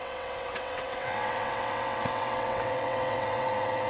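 Electric fuel pump on a turbocharged Suzuki GSX-R drag bike running steadily with a whine, its note growing fuller and a little louder about a second in. It is circulating fuel through the system to build pressure before the first start.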